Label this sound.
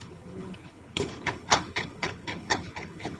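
mouse scroll wheel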